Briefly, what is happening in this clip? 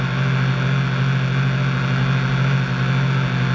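Dual brushed electric motors of an RC boat running steadily at speed, heard from a camera on the hull.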